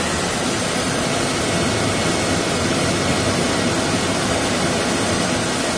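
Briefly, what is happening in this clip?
Steady jet aircraft noise in flight: a dense, even rush of engine and airflow as heard aboard the chase aircraft.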